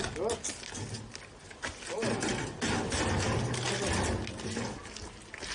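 Short snatches of men's voices with a few knocks and clatters, louder for a second or so near the middle.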